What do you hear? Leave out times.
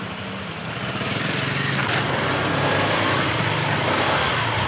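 Motorcycle engine running at low speed while the bike rolls slowly, with a steady low hum.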